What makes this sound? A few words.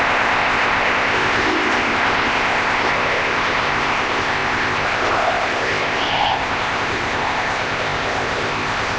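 applause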